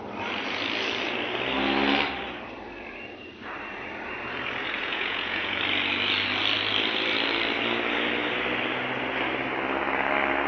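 Motor vehicles passing on the street: a short one that rises and cuts off about two and a half seconds in, then a longer one that builds, holds and fades away over the rest.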